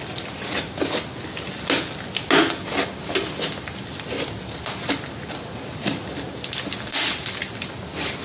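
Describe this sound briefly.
Hands kneading and squeezing fluffy pink slime mixed with glitter and pearl beads: a run of small clicking pops and crackles as the slime is pressed and folded, with several louder pops.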